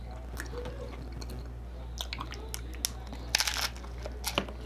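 Crisp hard-shell taco being bitten into and crunched, a few small crackles first and the loudest crunch about three and a half seconds in, then another shortly after.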